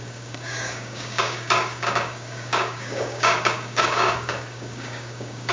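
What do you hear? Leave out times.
Irregular rustling and knocking of a scuffle on a bed: bedding pulled about and the bed shifting.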